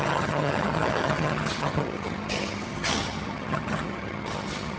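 Rumbling handling noise as the camera is carried, then a few light knocks and clicks.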